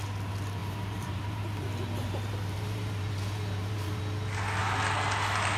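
A steady low hum, with a louder rushing noise joining about three-quarters of the way through and carrying on.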